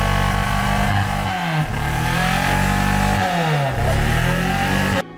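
Car engine running, its pitch dipping and recovering twice, then cut off abruptly near the end.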